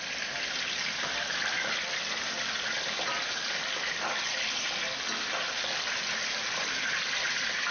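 Salmon pieces sizzling in hot olive oil in a large pan as they are turned over, a loud, steady hiss.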